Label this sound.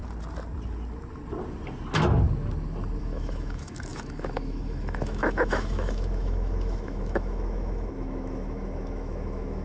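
tailgate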